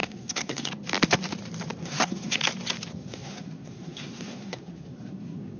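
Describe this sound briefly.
Crumpled kraft packing paper and plastic wrap rustling, crinkling and tearing as a cardboard box is unpacked, in irregular sharp bursts.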